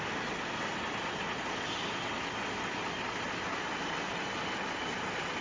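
Coach bus engine running steadily as the bus manoeuvres slowly away, a constant low drone with road and exhaust noise.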